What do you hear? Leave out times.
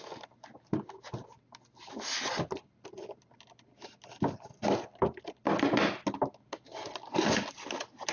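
Cardboard figure box being handled and opened: irregular rustling and scraping of the cardboard, broken by sharp clicks and knocks.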